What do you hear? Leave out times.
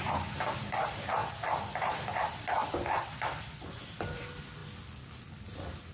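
Onion and tomato masala frying gently in a pan on a low flame with a steady sizzle.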